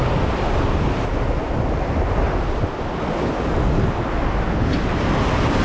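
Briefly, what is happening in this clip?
Strong wind buffeting the microphone with a deep rumble, over the steady wash of ocean surf on the shore.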